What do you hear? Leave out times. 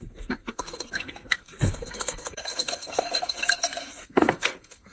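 Eating sounds: chopsticks clicking and scraping against a glass bowl, with chewing.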